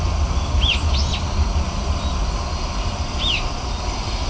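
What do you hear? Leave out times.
Outdoor woodland background, a steady low rumble and hiss.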